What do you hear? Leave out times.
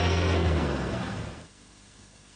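A car engine running close by, with voices in the background.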